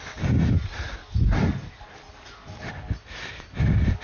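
A man's heavy exhalations picked up by his headset microphone while doing step aerobics: three short breath puffs, near the start, about one and a half seconds in, and near the end.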